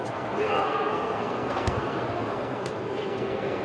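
Voices in a large indoor hall, with one heavy, dull thud about two seconds in, as of a shot-put shot landing on the floor.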